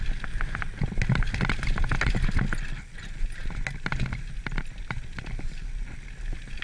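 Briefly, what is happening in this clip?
Mountain bike riding fast down a dirt singletrack: tyre noise on the dirt with frequent irregular knocks and rattles as the bike goes over bumps, and a constant low rumble of wind on the microphone.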